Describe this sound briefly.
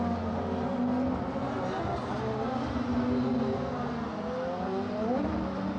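A pack of SUPER GT race cars on the formation lap, engines running at low pace with repeated quick rev blips and gear changes, getting louder as the field comes round.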